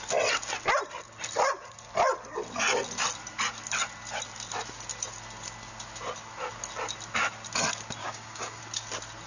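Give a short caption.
Dogs barking and yipping as they play.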